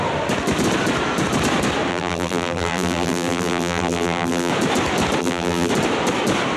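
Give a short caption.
Aerial fireworks bursting in a dense, rapid barrage.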